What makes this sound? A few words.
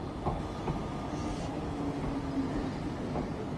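train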